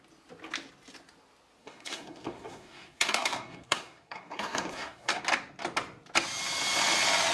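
Sharp clicks and knocks of tool handling at the furnace, then, near the end, a cordless drill with a quarter-inch nut driver bit runs steadily for about a second, removing a draft inducer mounting screw.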